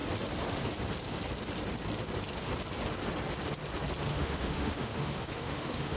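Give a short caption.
Torrential rain pouring onto asphalt and the surrounding roofs and cars: a steady, dense hiss.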